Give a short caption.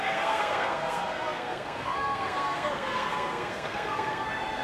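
Hockey arena crowd cheering and shouting.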